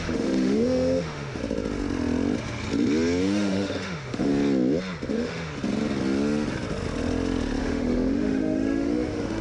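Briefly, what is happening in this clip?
Enduro dirt bike engine being ridden over rough, rocky ground.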